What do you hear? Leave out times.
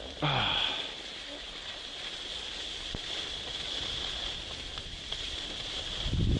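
Skis sliding and scraping over packed snow as the skier picks up speed, with wind rushing over the camera microphone.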